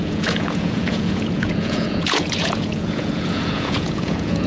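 Shallow bay water sloshing and lapping around a wading angler, with one short, sharp, louder sound a little over two seconds in.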